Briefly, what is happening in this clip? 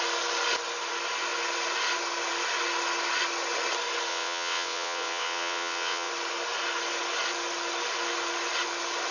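ANCA FX7 CNC tool grinder grinding a brad-point drill tip with an outside radius under a coolant spray.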